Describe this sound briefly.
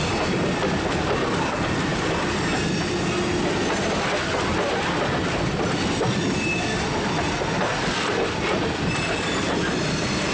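A freight train of open-top coal hopper cars rolling past at close range: a steady rumble and clatter of steel wheels on rail, with short wheel squeals coming and going.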